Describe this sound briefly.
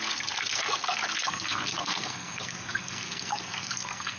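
Water being poured from a vessel over cut fish pieces in a clay pot, splashing and trickling.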